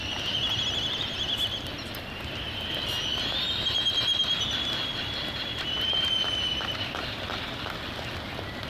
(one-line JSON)
{"title": "United States Minor Outlying Islands - laysan albatross soundscape ...", "date": "1997-12-19 05:00:00", "description": "Charlie Barracks ... Sand Island ... Midway Atoll ... dark and drizzling ... mic is 3m from male on nest ... the birds whinny ... sky moo ... groan ... clapper their bills ... sounds from white terns and black-footed albatross ... bonin petrels ... Sony ECM 959 one point stereo mic to Sony minidisk ...", "latitude": "28.22", "longitude": "-177.38", "altitude": "14", "timezone": "Pacific/Midway"}